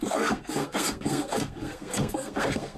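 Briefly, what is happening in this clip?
Wood being rubbed and scraped by hand in quick back-and-forth strokes along the edges of a small wooden bee house.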